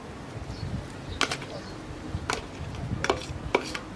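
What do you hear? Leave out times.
A metal fork tapping and scraping soft white cheese into a stainless steel bowl of chopped herbs: a string of sharp clicks and ticks.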